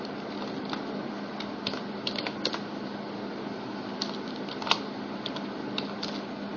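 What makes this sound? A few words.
keyboard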